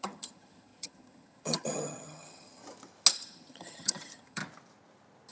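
Scattered light clicks and taps of a long pry tool working at a trim clip behind the front wheel opening of a Chevrolet Silverado 2500HD, prying the clip loose. The sharpest click comes about three seconds in.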